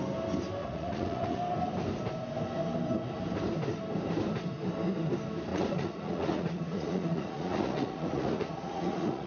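Keikyu 600 series eight-car electric train, two four-car sets coupled, passing close by at speed, its wheels clattering over the rail joints in a run of regular clicks. The sound drops off right at the end as the last car clears.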